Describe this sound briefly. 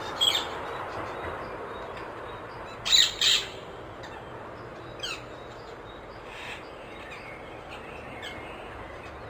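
Rose-ringed parakeet calling.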